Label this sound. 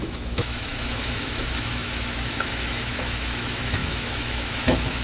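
frying pan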